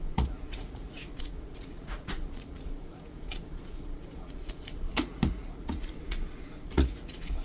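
Trading cards handled by gloved hands: cards slid and flicked off a stack, making irregular light clicks and rustles, with three heavier taps at about half a second, five and six and a half seconds in.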